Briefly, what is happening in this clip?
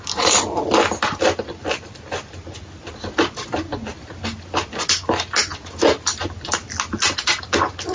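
A person chewing and biting tangsuyuk, battered fried pork in sweet-and-sour sauce, close to the microphone: a dense, irregular run of short, crisp mouth sounds with no pause.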